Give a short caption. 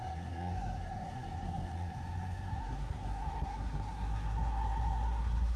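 Engine sound of toy RC construction vehicles.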